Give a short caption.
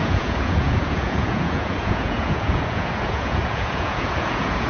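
Steady rumble of diesel trains and surrounding traffic at a railway station.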